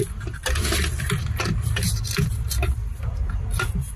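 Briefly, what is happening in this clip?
Scattered small clicks and taps from hands handling the plastic swirl flap actuator motor and its linkage while working it into place.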